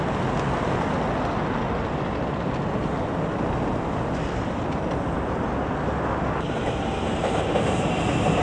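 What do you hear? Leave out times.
Electric trains running past on the multi-track line, a steady dense rumble of wheels on rails.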